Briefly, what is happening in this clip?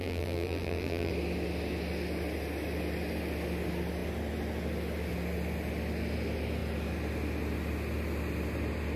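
Steady drone of the diesel generator sets in a stopped passenger train's power car, running to supply the coaches with electricity. It is an even, unchanging hum made of several low tones.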